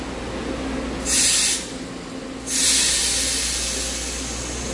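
EMU900 electric multiple unit standing at the platform, its equipment giving a steady low hum. Air hisses from it briefly about a second in, then again for longer from about two and a half seconds in.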